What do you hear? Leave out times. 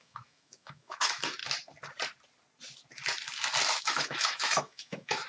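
A trading-card box and its wrapped packs being torn open and handled: irregular crinkling and tearing of wrapper and cardboard in short spurts with brief pauses.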